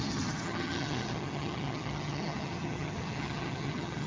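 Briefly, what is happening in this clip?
Steady drone of motor-vehicle engines running at low revs.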